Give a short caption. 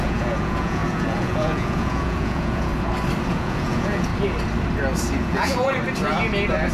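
Inside the front car of a Toronto subway train (TTC H6 car), running out of a station and into the tunnel.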